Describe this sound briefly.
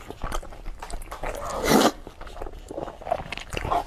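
Close-miked eating of stewed beef knee bone: wet biting, chewing and smacking of soft, very tender meat and tendon, with sauce squelching as gloved hands pull it apart. The sounds come as irregular clicks and short bursts.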